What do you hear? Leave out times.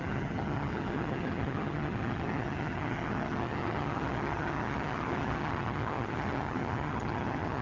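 Steady noise of a moving car: engine and tyre noise with a continuous low drone.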